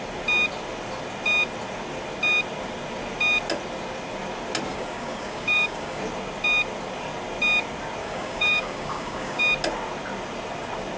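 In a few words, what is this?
timer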